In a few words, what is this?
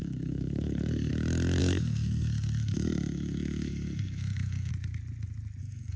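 vehicle engine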